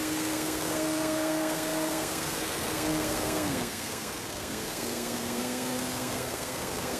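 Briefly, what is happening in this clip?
Wind rushing over an onboard camera on a 64-inch Extreme Flight MXS RC aerobatic plane, with the steady whine of its electric motor and propeller.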